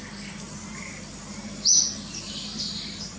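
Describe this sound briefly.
A bird calling.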